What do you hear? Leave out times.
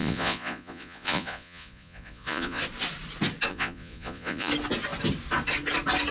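Hydraulic floor jack being worked under a steel lifting-table frame: scattered faint clicks, knocks and scraping of the jack and frame.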